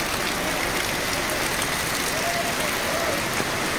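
Heavy rain falling steadily on a paved street and sidewalk, an even hiss of drops on wet ground.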